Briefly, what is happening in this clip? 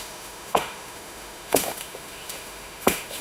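Hatchet chopping into a dead fallen log.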